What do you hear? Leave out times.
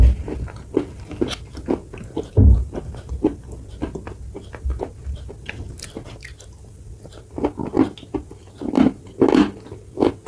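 Close-miked chewing and crunching of wet white clay paste: many small sharp crunches, clicks and mouth sounds.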